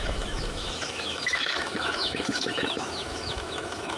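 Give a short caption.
Birds chirping: many short, high, falling chirps.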